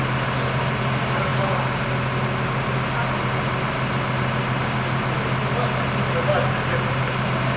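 Concrete pump truck's diesel engine running steadily with a low, even hum, over general street noise.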